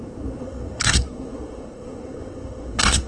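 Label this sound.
camera shutter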